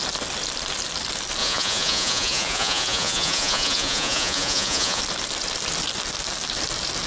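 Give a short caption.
Wagyu ribeye steak and vegetables frying in hot oil in a cast iron pan, with a steady sizzle full of fine crackles and spits.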